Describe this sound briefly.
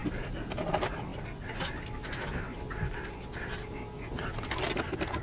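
Scattered rustling and small clicks of a wire being handled and fed along a motorcycle frame.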